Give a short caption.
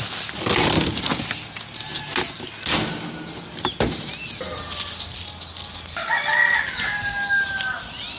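Roosters fighting.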